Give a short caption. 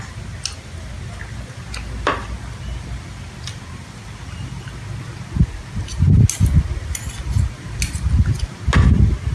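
Metal spoon and fork clicking lightly against a plate while someone eats rice, a few separate clinks.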